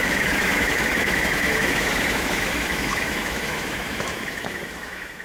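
IR382 Sofia–Moscow passenger train rolling away over the station tracks, a steady wheel-on-rail hiss and rumble fading out, with a few faint clicks near the end.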